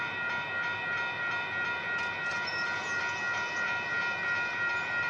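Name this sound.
crossing bell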